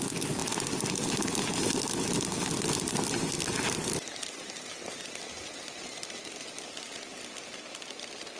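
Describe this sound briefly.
A wood fire burning with dense crackling.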